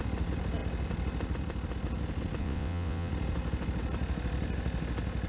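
Motorcycle engines idling steadily with a low, even pulsing rumble.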